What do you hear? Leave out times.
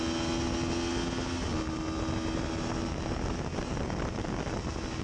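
Paton 500 GP racing motorcycle engine at race speed, heard from onboard under heavy wind rush, its revs climbing and dropping back again and again with gear changes.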